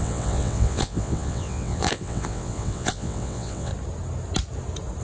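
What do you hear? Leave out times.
LionSteel M7 fixed-blade knife chopping into wood.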